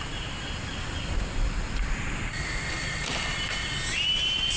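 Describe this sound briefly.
Tropical forest ambience carried by insects.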